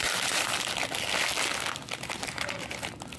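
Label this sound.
foil wrapper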